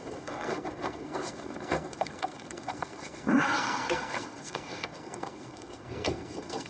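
A rubber upper radiator hose and its spring clamp being worked loose by hand and with a screwdriver: scattered clicks and rubbing, a short scraping rustle about three seconds in, and sharp clicks about three and a half and five and a half seconds in.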